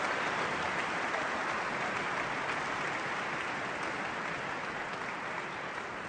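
Audience applause, a dense even clapping that slowly dies down toward the end.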